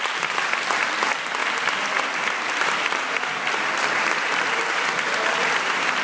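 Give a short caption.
Audience applauding steadily.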